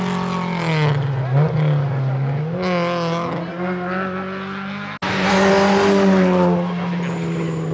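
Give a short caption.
Rally cars at full speed on a tarmac stage, engines revving hard.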